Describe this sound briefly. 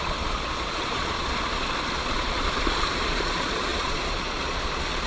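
Rocky mountain stream rushing steadily over boulders and small cascades, heard close to the water, with a low rumble underneath.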